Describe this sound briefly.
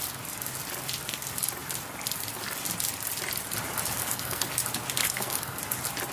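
A steady, dense crackling hiss of many fine clicks, with a faint low hum underneath.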